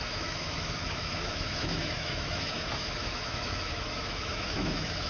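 Steady roar of a street-food wok stove and its kitchen, with a faint high whine running through it. Two short low bumps sound about one and a half and four and a half seconds in.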